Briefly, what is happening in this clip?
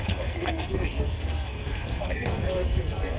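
Padded foam boffer swords smacking against padded shields in a sparring bout: several sharp smacks.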